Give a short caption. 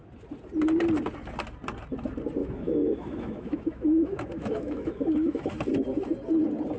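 Domestic pigeons cooing over and over during a fight, with occasional bursts of wing flapping.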